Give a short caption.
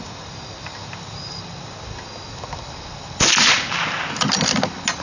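Marlin Model 25 bolt-action rifle firing .22 LR match rounds.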